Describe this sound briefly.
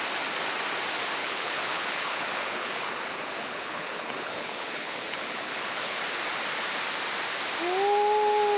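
Steady rushing of a river's rapids pouring over rock.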